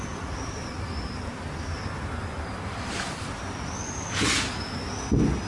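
A cat rolling about on a wooden cat-tree platform: a brief rustle a little past the middle, then a single dull thump against the wood about a second before the end, over a steady low rumble.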